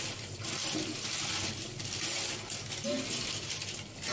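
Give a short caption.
Steel kitchen utensils clattering and clinking: pots, plates and spoons knocked and set down at irregular moments.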